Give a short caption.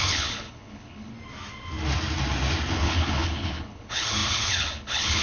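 Small electric motors and plastic gearing of a Lego Technic RC hooklift truck whining as the hook arm tips the container back and lowers it to the floor.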